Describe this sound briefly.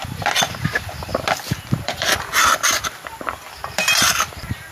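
Kitchen knife slicing bottle gourd on a cutting board.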